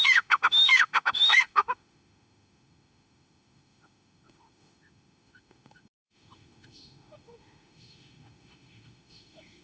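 A francolin (teetar) calling: a rapid run of loud, shrill notes repeated in about four phrases over two seconds, then stopping suddenly. Faint chirps of small birds and a low rustle follow.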